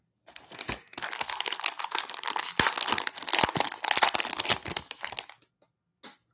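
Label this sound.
plastic wrapper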